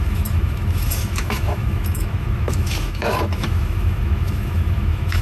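A wooden spatula scraping and knocking against the pan while cooked rice is fluffed: a few short, scattered scrapes and taps, the loudest about three seconds in.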